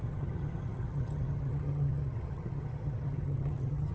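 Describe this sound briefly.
Low, steady rumble of a car's engine and tyres heard from inside the cabin as it drives slowly, with a few faint clicks.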